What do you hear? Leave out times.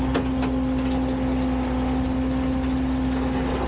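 Front-loader garbage truck's diesel engine running.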